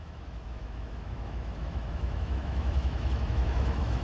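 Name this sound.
freight train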